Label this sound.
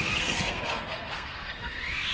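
RC car motor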